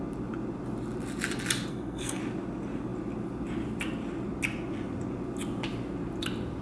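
Chewing a crunchy white cheddar puff snack, with short, irregular soft crunches over a low steady hum.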